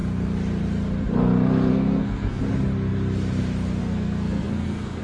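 Ford Mustang's engine heard from inside the cabin while driving, a steady drone. About a second in it swells louder and higher in pitch for about a second, then settles back.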